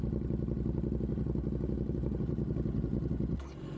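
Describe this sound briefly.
Motorcycle engine running under way with wind rush, its pitch rising and falling with the throttle.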